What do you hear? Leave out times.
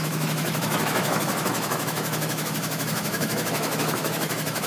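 Industrial green onion cutting machine running, with a steady hum.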